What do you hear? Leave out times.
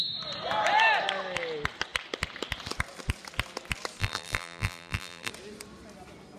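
Voices shouting.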